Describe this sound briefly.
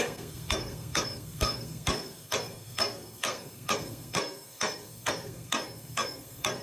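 Steel hammer striking the universal-joint yoke of a truck drive shaft, metal on metal, at times through a punch held against the yoke.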